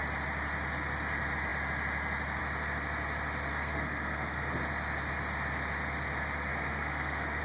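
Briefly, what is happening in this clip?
Grapple truck's engine running at a steady speed while the loader works, with a steady higher whine over the drone.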